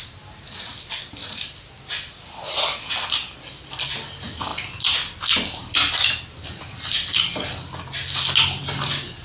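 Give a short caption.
Close-miked chewing of a person eating rice by hand.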